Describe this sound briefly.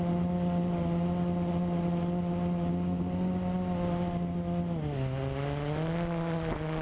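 Blade 350 QX quadcopter's electric motors and propellers humming loudly and steadily, heard close up from the GoPro strapped to the drone.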